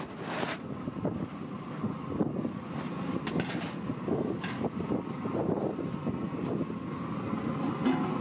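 Wind rumbling on the microphone over a steady outdoor noise, with a few sharp knocks and clatters of metal pot lids and vessels being handled.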